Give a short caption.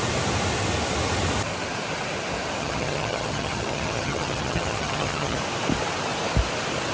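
Waterfall and cascading creek.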